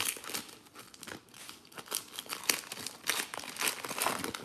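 Plastic wrapper of a trading-card pack crinkling and tearing as it is pulled open by hand: a dense, irregular run of crackles.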